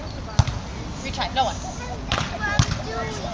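Beach volleyball being played: three sharp slaps of hands and forearms on the ball. One comes about half a second in, then two close together near the end, about half a second apart, the last the loudest. Faint players' voices call in between.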